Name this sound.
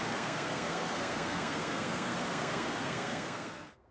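stream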